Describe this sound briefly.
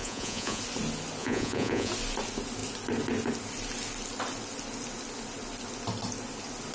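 Chopped onion, capsicum and carrot sizzling in oil in a non-stick frying pan, with a spatula scraping and knocking against the pan in spells of stirring.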